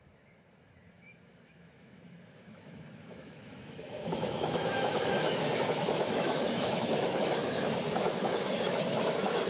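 RegioJet passenger train of yellow coaches passing over the level crossing, its wheels running on the rails. The noise builds for a few seconds, stays loud for about six seconds as the coaches go by, then dies away near the end.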